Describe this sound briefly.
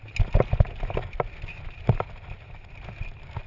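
Mountain bike riding fast down a dirt singletrack, picked up by a GoPro: steady tyre and trail noise over dirt and dry leaves, broken by frequent irregular knocks and rattles from bumps.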